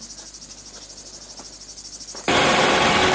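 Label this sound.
fire truck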